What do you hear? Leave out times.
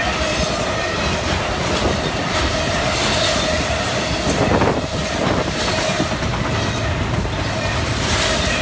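Double-stack intermodal freight cars rolling past close by, wheels clacking over the rail joints in a steady run of clatter. A steady high tone runs underneath.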